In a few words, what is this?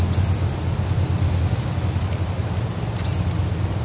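scissors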